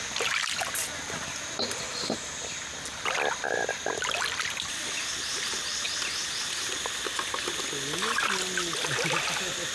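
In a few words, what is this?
water splashing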